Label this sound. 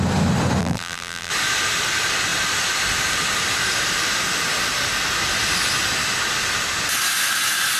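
steam locomotive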